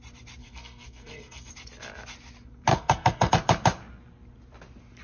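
Lemon being zested on a fine grater: quick rasping strokes, faint at first, then a burst of about eight loud strokes in about a second, some two and a half seconds in.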